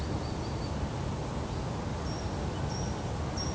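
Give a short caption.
Scattered short, high chirps of small birds over a steady low background rumble.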